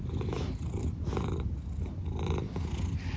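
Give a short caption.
Domestic cat purring steadily, close up.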